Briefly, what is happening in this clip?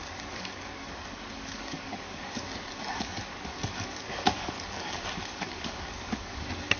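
A horse walking on a gravel and dirt track.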